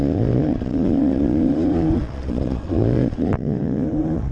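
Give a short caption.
KTM 300 XC single-cylinder two-stroke dirt bike engine, revving up and down without a break as the throttle is worked.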